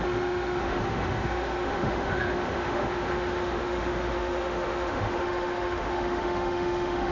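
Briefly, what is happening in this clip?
JR 115-series electric train running at a steady speed, heard from inside the car: the DC traction motors give a steady hum of several held tones over the continuous rumble of wheels on rail.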